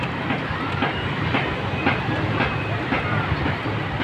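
Beach ambience: a steady wash of noise with faint voices of beachgoers, and light steps on sand about twice a second as the person filming walks along the beach.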